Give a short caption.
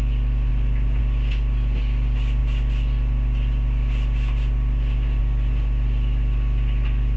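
A loud, steady electrical mains hum runs under everything.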